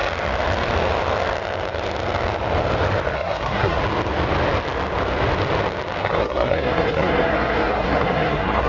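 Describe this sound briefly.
Twin jet engines of a McDonnell Douglas F-15 running as the fighter taxis, giving a loud, steady jet roar.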